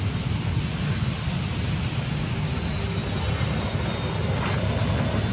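Steady low rumble with an even hiss over it: outdoor background noise.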